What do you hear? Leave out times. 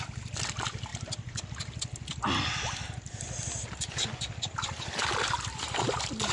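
Hands splashing and sloshing in shallow muddy water while groping in the mud for catfish, with irregular splatters and drips.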